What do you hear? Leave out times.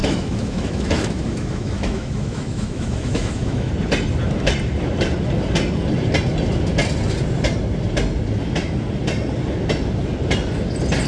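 BR Standard 9F two-cylinder 2-10-0 steam locomotive passing at speed, its exhaust beating in a steady rhythm.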